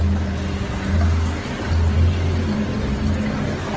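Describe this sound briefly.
Water circulating in a saltwater aquarium, a steady watery hiss over a low hum that comes and goes.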